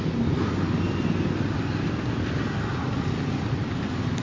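Steady low rumble of road traffic, vehicle engines running close by.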